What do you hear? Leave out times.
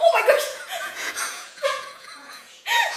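A young child laughing in short, high-pitched peals, with a few voiced sounds between them.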